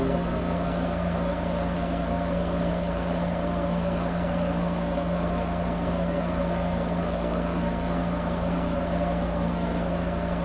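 Steady low drone with a fixed pitch that does not change. Two higher held tones fade out about half a second to half a second in.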